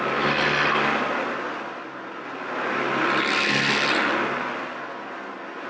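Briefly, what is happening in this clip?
Hoover Decade 80 upright vacuum cleaner running on carpet.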